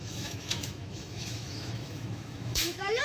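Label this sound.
stick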